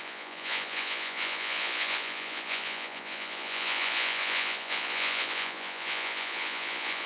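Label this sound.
rain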